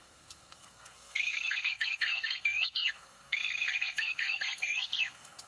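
Toy bird cage playing recorded birdsong: a chirping, warbling phrase about two seconds long starts about one and a half seconds in and plays twice in a row, the same each time.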